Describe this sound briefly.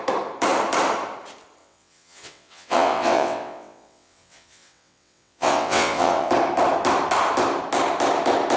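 A white-headed mallet rapidly tapping a softwood rail down onto its tenons to close mortise-and-tenon joints.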